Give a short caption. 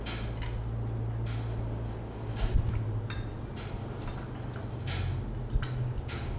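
Eating at a table: forks and spoons clicking irregularly against plates.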